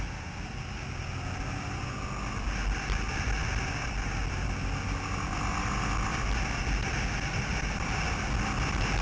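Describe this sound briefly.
50cc scooter engines running at road speed, their note rising and falling a little through the bends, with heavy wind rushing over the microphone.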